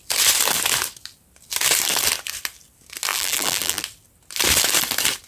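Strip of clear plastic sachets of round diamond-painting drills being handled and turned, the plastic crinkling in four short bursts about a second and a half apart.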